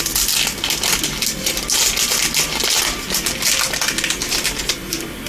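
Foil Yu-Gi-Oh booster pack wrapper crinkling as it is torn open and peeled back from the cards: a dense, irregular run of crackles.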